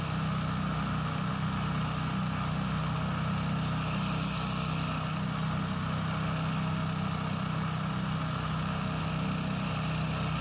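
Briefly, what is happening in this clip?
Honda 690 V-twin engine of a Breeze 420 hovercraft running steadily at cruising speed, driving its caged thrust propeller.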